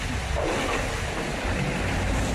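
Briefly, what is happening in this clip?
High-reach demolition excavator running with a steady low engine rumble while its crusher jaws break into the concrete walls, with intermittent crunches and cracks.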